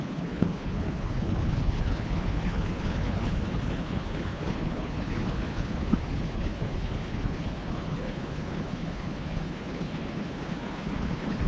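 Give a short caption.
Steady rush of creek water and falls in the canyon below the bridge, an even hiss with two small clicks.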